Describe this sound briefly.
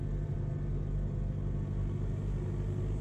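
Tractor engine running at a steady road speed, heard from inside the cab: an even low drone with a faint higher whine above it.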